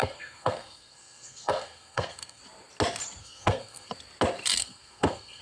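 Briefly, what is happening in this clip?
A hand blade chopping into a meranti plank set on end against a wooden beam.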